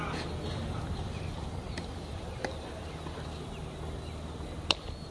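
Tennis rally on a clay court: faint racket-on-ball hits about one and a half seconds in and again just under a second later, then one sharper, louder hit about four and a half seconds in, over a steady low hum.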